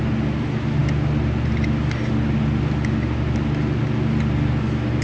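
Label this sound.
carburetor parts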